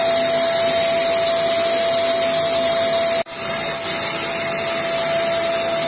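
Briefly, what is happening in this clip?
Canister vacuum cleaner running steadily: a loud airflow rush with a steady high motor whine, broken by three very short dips.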